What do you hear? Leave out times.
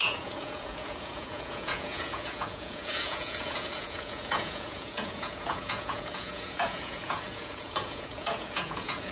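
Diced chicken sizzling in a stainless steel frying pan as it is stirred, with scattered clicks and scrapes of the utensil against the pan.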